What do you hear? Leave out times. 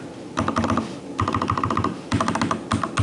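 Typing on a Keychron K8 mechanical keyboard fitted with Melgeek PBT keycaps: fast runs of keystrokes broken by short pauses. The PBT caps give a calm, muted 'koto-koto' sound rather than the clattery 'kacha-kacha' of the stock ABS caps.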